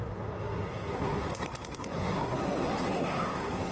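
Two-car Aizu Railway AT-700/AT-750 diesel railcar train approaching and passing close by, its running noise growing louder. About one and a half seconds in, a quick run of sharp clacks as the wheels cross the rail joints.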